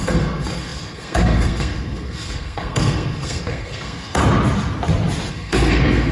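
Boxing gloves smacking into focus mitts during pad work: sharp hits about every second and a half, each echoing in the room, the loudest near the end.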